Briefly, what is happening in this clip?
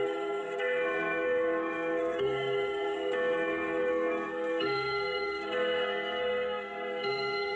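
ODO 62 Westminster wall clock striking the hour on its rod gongs: each blow is a two-note ding-dong from a pair of hammers.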